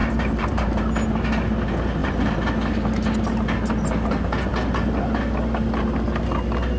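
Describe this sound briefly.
Heavy diesel earthmoving machinery running steadily under load, with a clatter of metal throughout.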